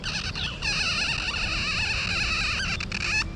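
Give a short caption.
Songbirds singing in a string of short, high warbling phrases with pauses between them, over a steady low background rumble.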